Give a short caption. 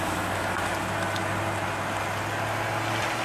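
2002 Chevrolet Silverado 2500 HD utility truck's engine running as the truck pulls away and drives off down the street.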